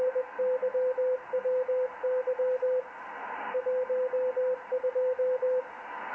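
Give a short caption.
Morse code (CW) received on a Kenwood TS-890 transceiver on the 15 m band.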